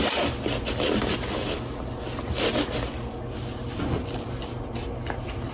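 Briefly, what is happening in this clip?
A German shepherd grooming itself on a raised fabric cot bed, nibbling at its hind leg and flank.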